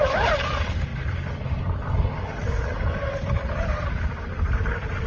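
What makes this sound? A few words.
RC boat motor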